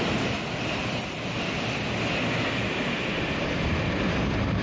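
500 series Shinkansen running through a station at speed: a steady rush of wind and rolling noise, with a faint high whine.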